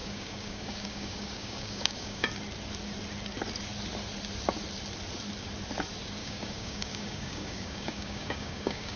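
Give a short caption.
Diced onions frying and sizzling in a nonstick grill pan while a wooden spatula stirs them.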